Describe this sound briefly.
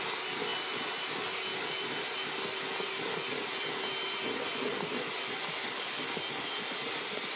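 Electric hand mixer running steadily, its twin beaters whipping egg whites to firm peaks in a plastic bowl.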